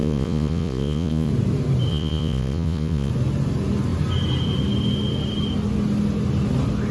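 Battered banana pieces frying in hot oil in a wok, turned with metal tongs, over a loud, steady low rumble of engines whose pitch rises and falls, like road traffic passing.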